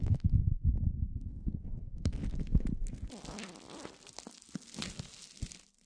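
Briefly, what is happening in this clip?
A run of plastic crinkling sounds.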